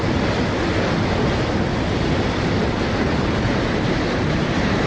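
Tornado winds blowing hard against the house, a steady, even rushing noise heard from inside through the glass doors.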